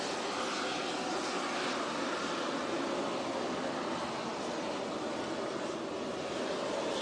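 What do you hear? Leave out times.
Volcanic fumarole venting steam: a loud, steady rushing hiss with no breaks.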